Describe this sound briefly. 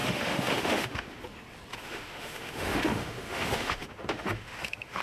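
Rustling and handling noise of camping gear being packed: nylon tent fabric crinkling and rustling, with scattered light knocks and bumps.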